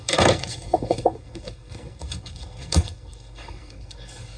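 Tabletop handling noises: a loud knock about half a second in, a few light taps just after, and one sharp click about three seconds in, as things such as a pen and a card are set down and moved on a desk.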